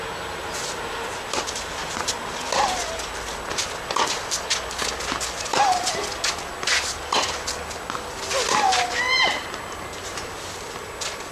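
Tennis rally: a racket strikes the ball about every one and a half seconds, five solid hits in all, with lighter ball bounces and footsteps on the court between them. The play stops a little after the last hit.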